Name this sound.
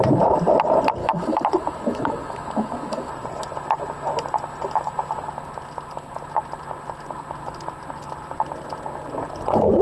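diver bubbles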